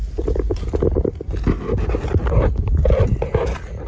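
Irregular crunching and scuffing on gravel, with rubbing and bumping on the microphone and a low rumble of handling noise.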